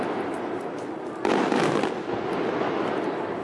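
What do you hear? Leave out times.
Aerial firework shells bursting.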